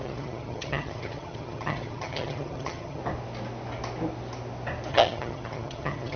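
Industrial single-needle sewing machine being turned slowly by its handwheel to top-stitch a curve. The needle and mechanism give a short click about once a second, over a steady low hum.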